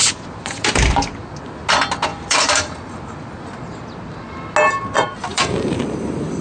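Steel skillets clanking as they are set down on a portable butane stove, then a few clicks of the stove's igniter about five seconds in and the burner catching with a steady rushing hiss, lit to season a new skillet.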